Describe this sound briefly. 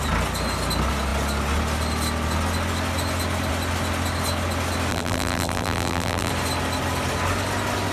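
Tractor engine running to drive a New Holland 848 round baler.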